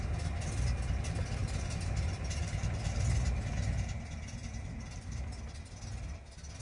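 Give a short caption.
Cammed Chevrolet 292 inline-six engine starting up and running.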